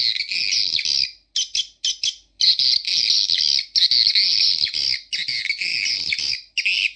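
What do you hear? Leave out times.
Recorded swiftlet calls played through Audax AX-61 tweeters.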